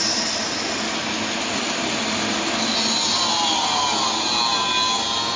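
Pulsed TIG welding arc on 316L stainless-steel pipe, a steady rasping hiss while filler rod is fed into the joint.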